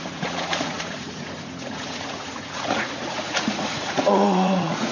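Irregular water splashing as a large arrowed carp thrashes in the shallows and a man plunges into the creek after it. A short shouted voice comes about four seconds in.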